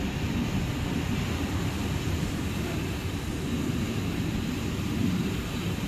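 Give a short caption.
Train running along the track, heard from on board, with a steady low rumble.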